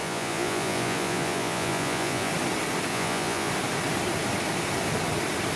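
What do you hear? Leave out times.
Fountain spout jetting water into a pond.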